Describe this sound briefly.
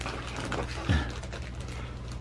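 Clear plastic zip-top bag crinkling and rustling as it is handled, with scattered small clicks.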